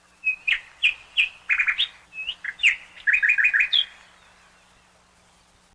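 A small bird chirping: a string of short, sharp chirps and quick repeated trill notes lasting about three and a half seconds.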